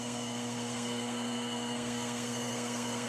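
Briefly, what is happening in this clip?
Wood lathe running with a steady motor hum and whine, spinning a hickory workpiece. In the later part, a turning tool cutting into the spinning hickory adds short spells of higher hiss.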